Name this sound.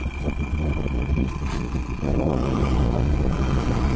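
truck engine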